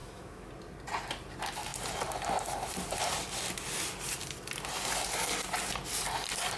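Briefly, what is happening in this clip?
Hands handling and turning a cardboard parcel wrapped in plastic packing tape: irregular rustling and scraping of cardboard and tape.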